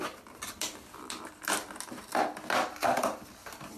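A cardboard Tampax Radiant tampon box being torn open by hand: a run of short, sharp rips and snaps, the loudest in the middle.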